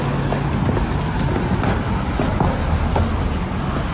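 Footsteps climbing stone steps and crossing cobbled pavement: a few sharp, irregular taps, the two loudest a little under a second apart, over a low steady background noise.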